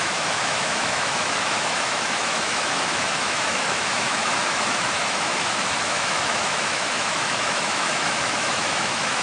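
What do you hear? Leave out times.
Shallow stream running over rocks: a steady, even rush of water.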